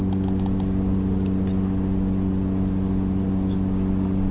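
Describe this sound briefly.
Computer keyboard keystrokes and mouse clicks, scattered and sparse.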